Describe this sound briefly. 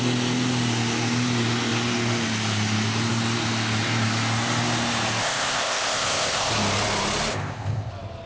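Light Modified pulling tractors' engines running flat out under load during two pulls, edited back to back.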